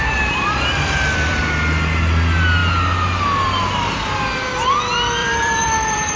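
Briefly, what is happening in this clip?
Fire engine siren wailing in long, slow rising and falling sweeps.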